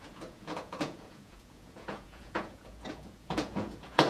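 Pliers and fingers working a rubber power-cord grommet into its hole in a metal light-fixture housing: scattered handling clicks and knocks, the loudest pair near the end.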